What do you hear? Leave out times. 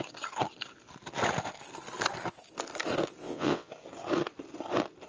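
Chunks of green-tinted frozen crushed ice being bitten and chewed close to the microphone: a quick, steady run of crisp crunches throughout.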